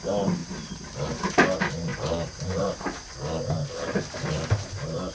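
Newborn Duroc piglets grunting: a steady run of short grunts that rise and fall in pitch, about two a second.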